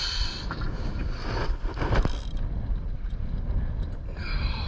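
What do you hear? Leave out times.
Boat's outboard motor running.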